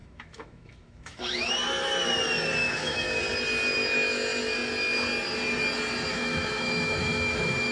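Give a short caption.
Portland 1750 psi electric pressure washer starting suddenly, its motor and pump running with a steady high whine over the hiss of the water spray.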